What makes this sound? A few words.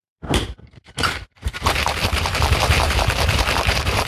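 cocktail shaker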